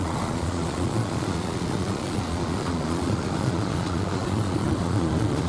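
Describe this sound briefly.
A freight train's loaded log wagons rolling past on the rails with a steady rumble.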